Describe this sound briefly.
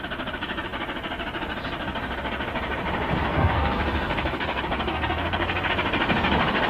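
NSWGR C38 class 4-6-2 steam locomotive 3801 approaching under steam with a train of carriages, its exhaust and running noise growing steadily louder.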